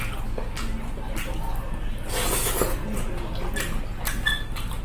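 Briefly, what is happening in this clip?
Close-miked sounds of eating fried tilapia and fried rice by hand.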